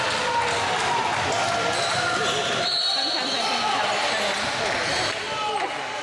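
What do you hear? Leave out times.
Basketball being dribbled and bounced on a hardwood gym court, with brief high squeaks of sneakers and indistinct shouts and chatter from players and spectators, echoing in the large hall.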